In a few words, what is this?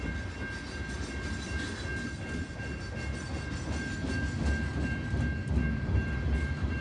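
freight train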